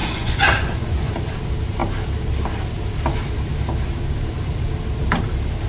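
Kitchen knife cutting a tomato, its blade tapping the cutting board a few times at irregular intervals, over a steady low hum.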